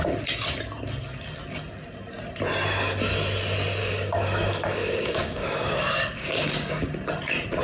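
Close-miked eating sounds: a cooked sheep head being pulled apart by hand, with meat and gristle tearing wetly, sticky oily fingers, chewing and lip smacks, and many scattered sharp clicks. A low steady hum sits underneath and grows stronger from about two and a half seconds in.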